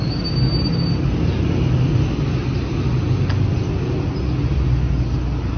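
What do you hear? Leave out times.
Steady low rumble of city traffic, an even drone with no distinct events.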